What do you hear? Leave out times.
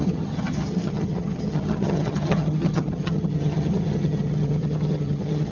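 Off-road vehicle's engine running at low revs under load while rock crawling, heard from inside the cab; the note swells and eases several times as it works over the rocks, with a few sharp knocks.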